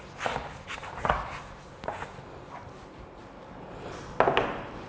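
Whiteboard eraser wiping across a whiteboard in a few short, hissing strokes.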